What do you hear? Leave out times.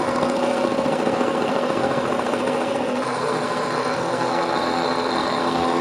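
Kearney & Trecker horizontal milling machine running an indexable face mill, with a steady hum from its spindle drive.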